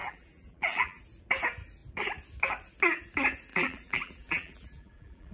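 Naughty Noisy Animals pig slime toy making squelchy fart noises as a rubber bulb pump squeezes air through the slime. There are about ten short blasts in quick succession, each falling in pitch, stopping a little after four and a half seconds in.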